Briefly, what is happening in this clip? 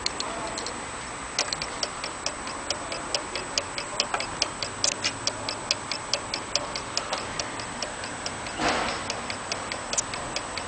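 A small German cuckoo clock's weight-driven movement ticking with a quick, even beat as its pendulum swings.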